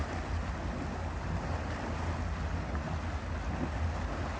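Motorboat under way at towing speed, heard from aboard: a steady low engine drone mixed with the rush of water and wind.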